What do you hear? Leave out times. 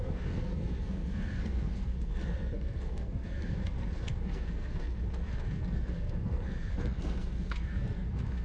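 Steady wind rushing over the microphone of a camera on a mountain bike ridden at race speed.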